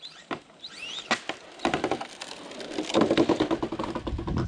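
Radio-controlled DR10 drag car driven back over coarse asphalt: a short rising motor whine, then a rough rattling and clicking as it rolls up close and stops.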